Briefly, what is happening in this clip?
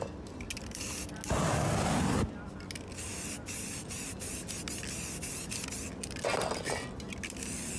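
Aerosol spray-paint cans hissing as paint is sprayed over a canvas.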